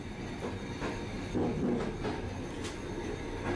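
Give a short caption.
Running noise heard from the vestibule of a moving suburban passenger train coach: a steady low rumble with irregular clicks and knocks as the wheels pass over rail joints and switches.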